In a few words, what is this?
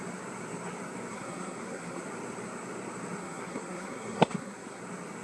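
mechanical hum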